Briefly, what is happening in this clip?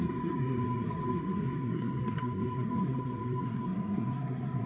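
Steady machine hum made of several low steady tones.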